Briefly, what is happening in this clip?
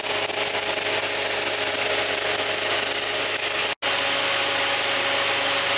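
Bauer P5 16mm film projector and the motor-driven Nipkow scanning disk of a mechanical telecine running steadily: a continuous whirring machine noise with a steady mid-pitched tone and a low hum.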